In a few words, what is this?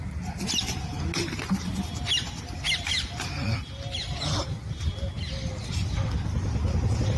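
caged birds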